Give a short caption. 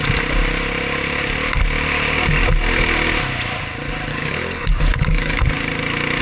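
Dirt bike engine running while riding a motocross track, heard from a helmet-mounted camera, with many sharp knocks and clatters from the bumps.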